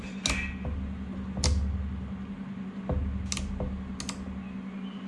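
Toggle switches on a RadioMaster TX16S radio transmitter being flipped, about five sharp separate clicks, to clear its start-up switch warning. A steady low hum runs underneath.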